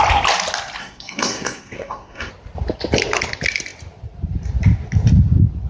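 Water sloshing and splashing as an arm reaches into the water, with scattered sharp knocks and clatters, and a low rumbling splash noise near the end.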